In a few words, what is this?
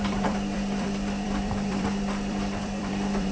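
hum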